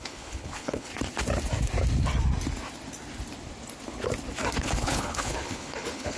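A Vizsla moving about on dry grass: irregular thuds, scuffs and clicks as it runs and spins, with a low rumble about one and a half seconds in.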